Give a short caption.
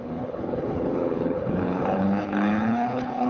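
A Cosworth Vega's twin-cam four-cylinder engine revs hard through an autocross slalom, its pitch rising and falling with the throttle.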